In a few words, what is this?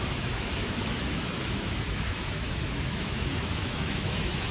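bus fire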